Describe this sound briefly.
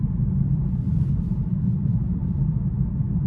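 Steady low rumble of road and drivetrain noise inside the cabin of a 2021 BMW 530i xDrive on the move.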